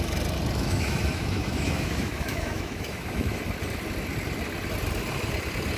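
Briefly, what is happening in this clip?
Sonalika DI 745 tractor's diesel engine running steadily as it pulls a trolley loaded with soil.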